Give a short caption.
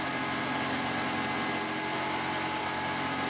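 Corded electric power tool running continuously, a steady motor whine over dense mechanical noise.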